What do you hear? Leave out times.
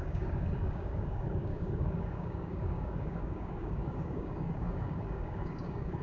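Steady road noise of a car driving at speed, heard from inside the cabin: an even low drone of tyres and engine.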